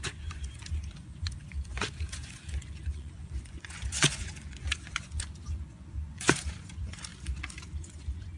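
A long-handled digging tool striking down into the ground: four heavy strikes about two and a half seconds apart, with lighter knocks and scrapes of dirt between, over a steady low rumble.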